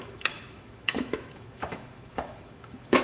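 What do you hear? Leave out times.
Wooden spoon knocking and scraping inside a crock pot while breaking up cooked chicken: irregular knocks.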